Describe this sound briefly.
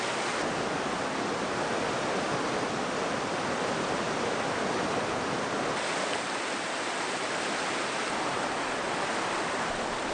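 Mountain river rushing over rocks: a loud, steady wash of running water with no breaks.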